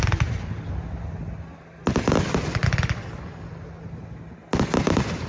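Aerial fireworks shells bursting in quick groups of sharp bangs: one group just after the start, another about two seconds in, and a third near the end, each fading away before the next.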